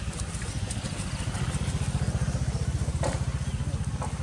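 A small engine running steadily, a low rumble with a fast, even pulse, with a couple of light clicks over it near the end.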